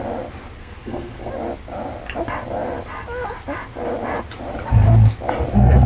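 Week-old German Shepherd puppies giving short, faint squeaks and whimpers while nursing. About four and a half seconds in, a much louder, deep growl from the mother dog begins.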